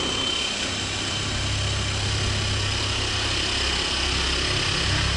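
An engine running steadily with a low hum that grows stronger about a second in.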